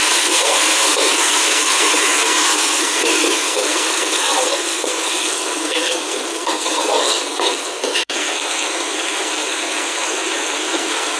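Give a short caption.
Stir-fried macaroni, carrot and cherry tomatoes sizzling in a hot wok while a slotted metal spatula stirs and scrapes them.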